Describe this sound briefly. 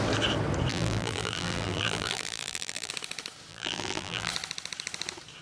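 Airsoft rifles firing rapid full-auto strings of shots.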